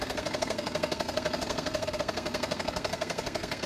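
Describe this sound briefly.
Minarelli 50 cc two-stroke scooter engine idling steadily with a fast rattling beat, its pitch shifting only a little.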